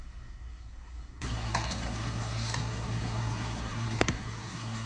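Steady low machine hum and background noise of a drink bar with an ice maker and drink dispensers. It starts abruptly about one and a half seconds in, and a single sharp click comes about four seconds in.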